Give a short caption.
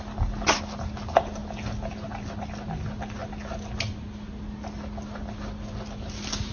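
Wombat joey chewing grass.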